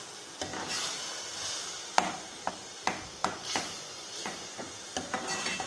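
Wet spice masala (chilli powder and turmeric with a little water) sizzling in hot oil in a pot while a spoon stirs it, with a run of sharp clinks of the spoon against the pot, most of them in the middle of the stretch.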